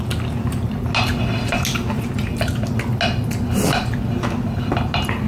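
Wooden chopsticks and a spoon clicking lightly and irregularly against a large stainless steel mixing bowl of bibimbap as it is scooped up, a handful of separate clicks.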